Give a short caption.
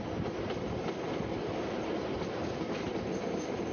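Passenger train running along the track, heard from beside the open side of a carriage: a steady rumble of steel wheels on rail with irregular sharp clicks of rail joints.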